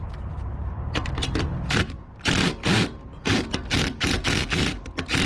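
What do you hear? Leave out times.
Corded angle grinder with a cut-off wheel cutting through rusty threaded rod, throwing sparks. It runs in two stretches.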